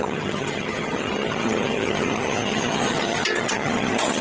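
Steady stall background with a low hum, and three sharp clinks of stainless-steel utensils in the last second or so as a pani kachori is handled over the steel pot and plate.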